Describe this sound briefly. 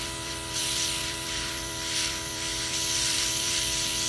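Luminess Air airbrush makeup system: its small compressor running with a steady hum.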